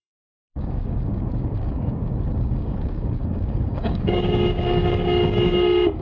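Steady road and engine rumble starts about a second in; midway a car horn sounds, held steady for about two seconds, then cuts off.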